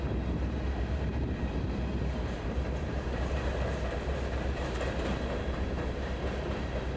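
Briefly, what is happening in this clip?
Empty coal hopper cars rolling past, wheels clattering and clanking over the rail.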